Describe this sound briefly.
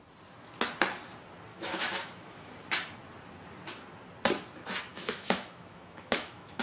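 A cat at play, making irregular sharp taps, knocks and short scuffles, about a dozen in all.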